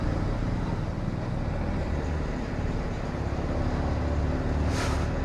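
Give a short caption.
Yamaha MT-15's single-cylinder engine running steadily under road and wind noise while the bike is ridden.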